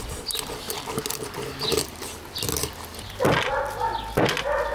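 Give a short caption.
A large knife cutting a big fish into steaks, knocking through the backbone onto the table again and again.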